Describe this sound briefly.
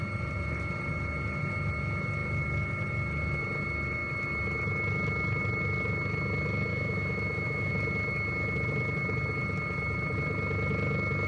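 Helicopter in flight: steady rotor and engine noise with a faint regular throb underneath and a constant high turbine whine above.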